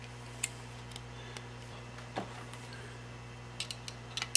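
Scattered light metal clicks and taps as a 5/16 drill bit is worked into the hole in a motorcycle balancer shaft's split gear to lock the two gear halves in line, with a quick cluster of clicks near the end. A steady low hum runs underneath.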